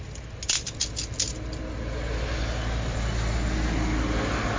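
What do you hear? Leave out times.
A motor vehicle's engine running close by.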